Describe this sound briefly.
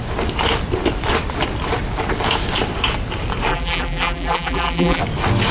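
Close-miked chewing of a fried cheese ball with a seasoned crust: moist mouth clicks and crackles throughout.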